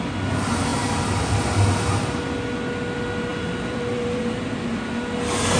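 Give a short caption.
Anayak Performer 2000 CNC bed milling machine running through axis moves.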